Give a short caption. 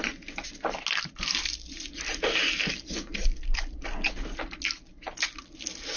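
Close-miked crunching and chewing of yangnyeom fried chicken, a crisp fried coating in sweet-spicy sauce, with irregular crunchy bites and steady chewing.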